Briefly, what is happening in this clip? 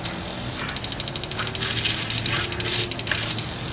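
Impact lawn sprinkler clicking as its single water jet sweeps across the grass.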